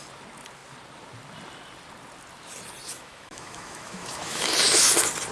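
Close-up eating sounds: biting into charred grilled fish and the crackle of its skin and flesh being torn and chewed, loudest about four and a half seconds in.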